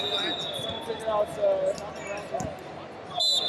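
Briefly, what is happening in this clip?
Busy wrestling-tournament arena.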